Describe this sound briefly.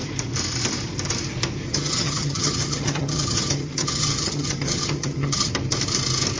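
Open cable lift descending inside Þríhnúkagígur's crater: a steady low hum under irregular clicking and rattling from the lift cage and its cables.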